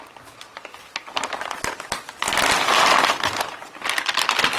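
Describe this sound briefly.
Clear plastic wrapping around a tripod crinkling and rustling as it is handled and unwrapped, in irregular bursts of crackle.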